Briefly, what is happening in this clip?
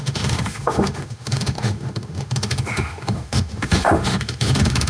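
Irregular rubbing, scraping and knocking of a 3/4-inch PVC pipe being twisted and forced through a tight rubber uni-seal in the wall of a plastic trash can, with a low rumble from the can underneath.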